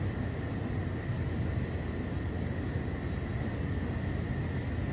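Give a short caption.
Passenger train running along the track, heard from an open carriage window: a steady rumble of wheels and carriage with a thin, steady high whine over it.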